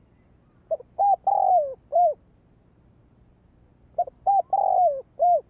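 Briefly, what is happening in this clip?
Spotted dove cooing.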